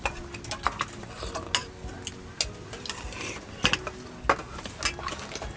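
Spoons and chopsticks clinking and scraping against stainless steel bowls while eating, in irregular light taps, a few ringing briefly.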